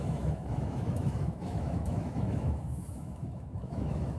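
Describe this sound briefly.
Travel noise from a moving road vehicle: a steady, loud low rumble with wind buffeting the microphone, rising and falling unevenly throughout.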